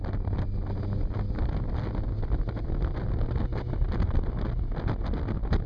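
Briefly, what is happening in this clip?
Onboard sound of a 750 cc inline-four sport motorcycle under way, engine running steadily with wind rushing over the microphone.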